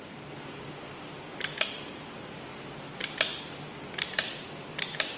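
Rockers of a newly fitted Aqara smart wall switch pressed four times, each press giving a sharp pair of clicks, with a steady low hum underneath.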